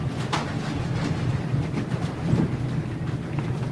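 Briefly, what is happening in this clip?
Horse-drawn tram car rolling along its rails, heard from inside the wooden car: a steady low rumble of the wheels on the track.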